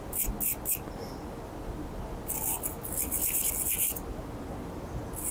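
A small brush scrubbing the carburetor by hand, faint: three short strokes about half a second in, then two longer spells of quick scrubbing. It is working off an orange ring of residue, which he calls a rust ring, that carb cleaner did not remove.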